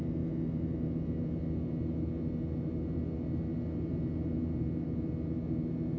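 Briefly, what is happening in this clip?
Steady drone of a jet airliner's engines heard inside the passenger cabin during the climb after takeoff, a low rumble with a few steady hum tones over it.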